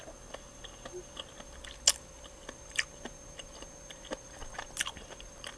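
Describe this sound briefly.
Close-miked mukbang eating of spicy instant noodles and mushrooms: chewing and biting with many small wet clicks and smacks.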